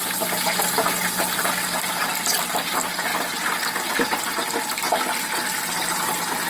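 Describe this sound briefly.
Deep-fried turkey and the 350°F frying oil beneath it sizzling steadily, with fine crackles, as the bird hangs just lifted above the pot.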